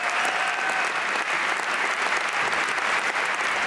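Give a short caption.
Large audience applauding steadily, with a few voices calling out over the clapping.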